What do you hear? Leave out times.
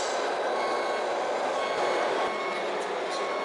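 Steady engine-like rumble from a radio-controlled scale truck's sound unit as the model drives.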